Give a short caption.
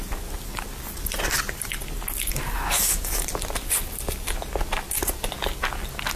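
Close-miked eating of a soft, creamy chocolate dessert from a spoon: irregular bites, chewing and wet mouth clicks, with occasional crunches.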